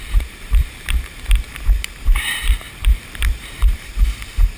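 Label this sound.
footsteps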